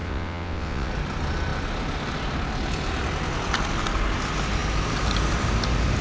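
Road traffic noise, with a vehicle engine's low rumble growing louder over the second half.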